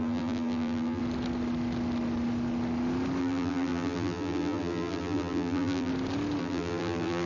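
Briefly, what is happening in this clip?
Carbureted V8 with open chrome headers driving a jet boat. It starts at a lumpy, pulsing idle.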